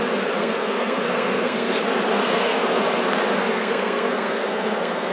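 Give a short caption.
Honeybee colony in an open hive buzzing as a steady, even hum.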